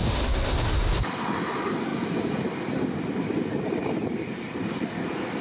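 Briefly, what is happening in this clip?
Twin-engine jet airliner passing low overhead on final approach: loud jet engine noise with a deep rumble and a falling whine as it goes over.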